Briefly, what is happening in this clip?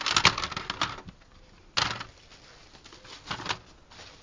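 Irregular rustling, clicks and knocks of a black bag and wrapped packets being handled on a table.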